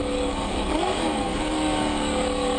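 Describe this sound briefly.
Race car engine heard from inside the cockpit at racing speed.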